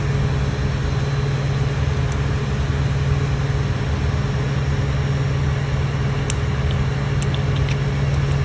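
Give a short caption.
Creality Ender 3 3D printer's fans humming steadily.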